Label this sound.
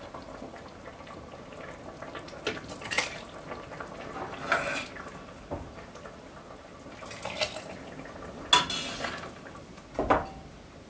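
pots and jars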